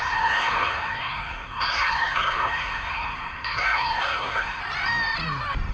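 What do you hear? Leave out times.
Many bantam roosters crowing again and again, their calls overlapping almost without a break.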